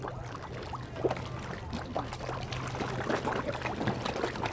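A crowd of carp splashing at the water's surface in a feeding frenzy over thrown food, a dense, rapid patter of small splashes, over a steady low hum.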